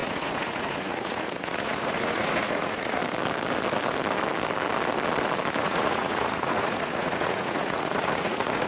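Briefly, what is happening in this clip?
A long string of firecrackers going off, a dense unbroken crackle that holds steady throughout.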